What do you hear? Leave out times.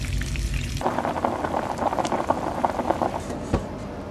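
Pork belly sizzling and crackling in hot oil in a frying pan.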